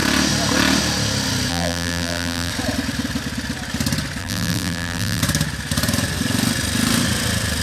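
Zündapp KS 750's flat-twin engine idling, a low, uneven pulsing beat that swells a little a few seconds in.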